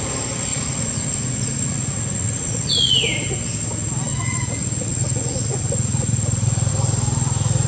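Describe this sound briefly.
Steady, high-pitched insect drone, with three short squeaks that fall in pitch.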